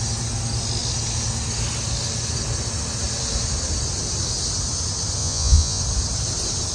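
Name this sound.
insects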